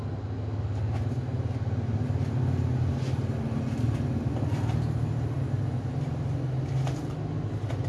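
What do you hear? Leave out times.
A steady low motor hum throughout, with a few short scrapes of a spoon scooping soft flesh out of a hard fruit shell.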